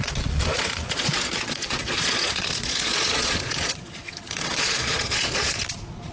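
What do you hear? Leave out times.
Green masking tape being peeled off concrete in long strips, crackling and crinkling as it pulls away, with a couple of short pauses.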